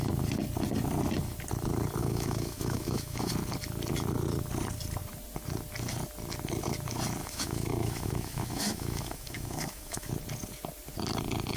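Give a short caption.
Persian cat purring steadily while eating, with many small sharp clicks of chewing over the purr.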